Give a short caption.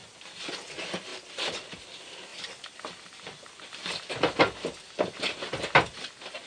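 Old upholstery cover being pulled and peeled off a 1965 Corvette seat frame and its foam padding: irregular rustling, crinkling and tearing, with scattered sharp snaps.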